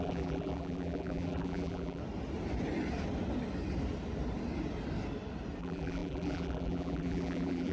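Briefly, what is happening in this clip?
Union Pacific freight train of tank cars and autorack cars passing close by at speed: a steady rumble of steel wheels on the rails, with a clickety-clack and a few sharp clicks as the wheels cross rail joints.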